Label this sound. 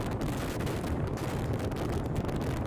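passing train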